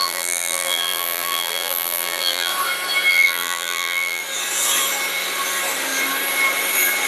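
Battery-powered chainsaw with a carving bar running steadily while its chain cuts into a block of wood, a steady motor whine with high squeals and rasping from the chain biting the wood.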